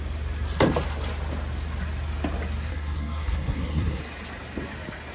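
A vehicle's engine or motor running with a steady low hum, with a few sharp knocks and clatters. The hum drops off a little before the end.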